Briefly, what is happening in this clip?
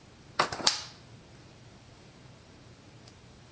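Metal spring latch of a springform cake pan being released.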